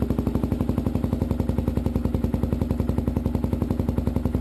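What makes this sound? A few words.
motorcycle exhaust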